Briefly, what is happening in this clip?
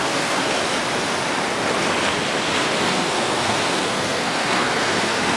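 Ocean surf: a steady, constant hiss of waves breaking and washing.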